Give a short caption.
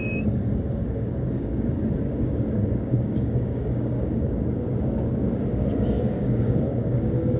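Steady rumble and hum of a crane's drive machinery heard from inside the operator's cab during a lift.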